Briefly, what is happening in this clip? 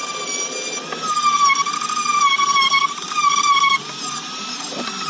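A small electric rotary tool runs with a wavering whine under load.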